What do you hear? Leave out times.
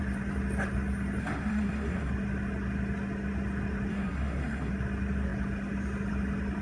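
Sovol SV06 Plus 3D printer humming steadily while it runs its auto Z-align routine, the gantry moving on its Z lead screws.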